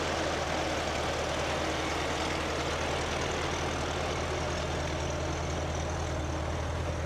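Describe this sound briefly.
An antique fire truck's engine running steadily at a constant speed while it drives its water pump, with a steady rushing noise over it.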